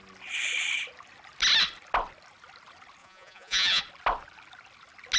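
Short, loud splashy water sounds, three times about two seconds apart, each followed by a brief low knock.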